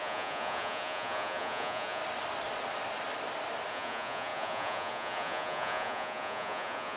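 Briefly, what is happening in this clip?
Vacuum cleaner running steadily: a constant rush of air with a faint steady hum, broken a few times by brief light clicks.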